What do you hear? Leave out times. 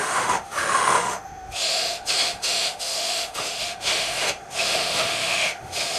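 A turning tool cutting into a spinning glued-up wooden blank on a lathe.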